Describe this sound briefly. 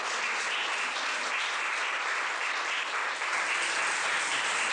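Audience applauding steadily: many people clapping at once in a small hall.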